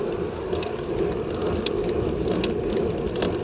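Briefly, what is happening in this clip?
Steady wind rush on a bicycle-mounted action camera's microphone, with road-bike tyres rolling on asphalt and scattered small clicks.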